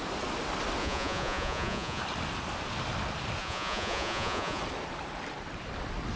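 Ocean surf washing and churning over the rocks at the foot of a jetty, a steady rush with a low rumble, with wind buffeting the microphone.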